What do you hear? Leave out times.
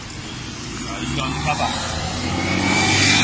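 A car driving past.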